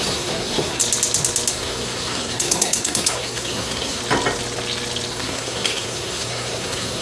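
Brisk scrubbing at a kitchen sink: two quick runs of about seven rapid back-and-forth strokes, cleaning grease off stove parts, over a steady low hum. A single knock comes near four and a half seconds in.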